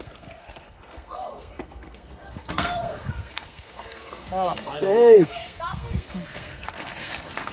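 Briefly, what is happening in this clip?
Trials bike hopping and landing on a wall: scattered short knocks of tyres and frame on the wall and the ground.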